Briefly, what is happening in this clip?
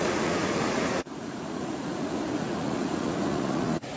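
Ocean surf breaking on a beach: a steady roar of waves and whitewater.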